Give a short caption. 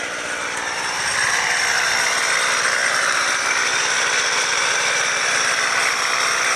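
Two-stroke gas chainsaw running continuously.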